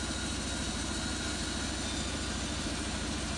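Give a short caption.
Sawmill band saw running steadily while it rips a waru log lengthwise into boards: an even machine drone with a hiss from the blade cutting.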